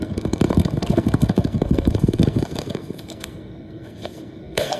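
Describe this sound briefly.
Sausages and sauce shaken hard in a lidded plastic cup.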